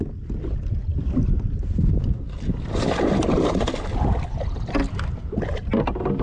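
A hooked largemouth bass splashing at the surface as it is scooped into a landing net beside a plastic kayak, the loudest splashing about two and a half seconds in. A few sharp knocks against the kayak follow near the end.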